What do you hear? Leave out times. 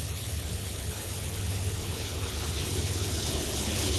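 Double-stack intermodal freight train rolling past, its cars and wheels on the rails making a steady noise.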